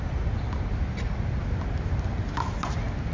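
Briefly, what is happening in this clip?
A one-wall handball rally.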